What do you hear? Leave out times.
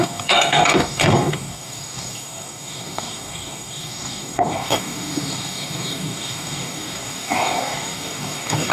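Scattered bursts of metallic clinks and rattles as steel gas pipe and fittings are handled and fitted together.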